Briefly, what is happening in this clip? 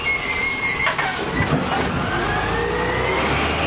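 Mack automated side-loader garbage truck working a curbside pickup. Its engine drops in pitch as it pulls up, with air-brake hiss.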